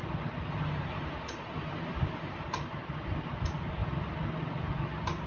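Sharp clicks of a small 5 V relay switching an LED bulb on and off as light on its photodiode sensor is turned on and off. There are five clicks, spaced unevenly a second or so apart.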